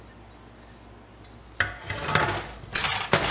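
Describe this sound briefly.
Metal clinks and knocks of hand tools and loose internal parts against a TH350 transmission case while a stuck part is worked out of it by hand. The knocks are scattered single clinks.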